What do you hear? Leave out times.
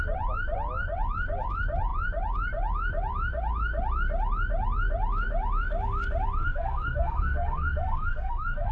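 Ambulance siren in fast yelp mode.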